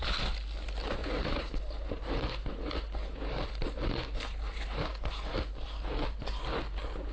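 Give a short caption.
Close-miked crunching of packed shaved ice: bites into a frozen block and chewing, a dense run of crisp crackles and crunches.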